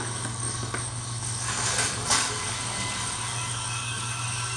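Step feeder for axle shafts running: a steady machine hum with metal rods clinking and clattering as the steps lift them, the loudest clack about two seconds in.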